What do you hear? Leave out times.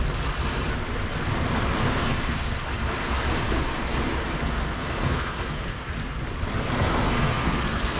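Wind buffeting the microphone over sea waves washing against a seawall, a loud steady rush with a heavy low rumble.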